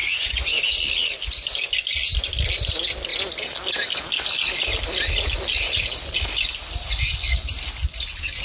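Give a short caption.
Birds chirping continuously in a dense, high-pitched chorus.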